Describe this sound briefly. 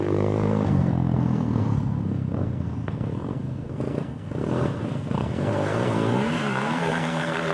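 Dirt bike engine revving up and down as it rides through thick mud, the pitch rising and falling with the throttle.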